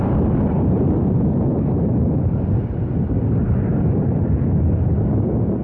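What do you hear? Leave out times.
Jet airliner engine noise, a broad roar that swells and fades as aircraft pass, with wind on the microphone.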